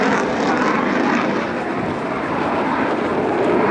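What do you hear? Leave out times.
Mitsubishi F-2 fighter's single General Electric F110 afterburning turbofan, a loud continuous jet roar as the aircraft maneuvers overhead. The roar swells and fades with its passes and takes on a sweeping, phasing sound in its latter part.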